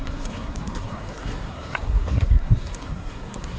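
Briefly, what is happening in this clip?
Footsteps walking on a paved path, a run of short, sharp steps, over a low rumble of wind on the microphone.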